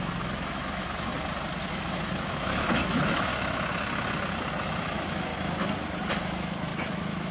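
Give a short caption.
Diesel truck engines running steadily, several trucks in turn.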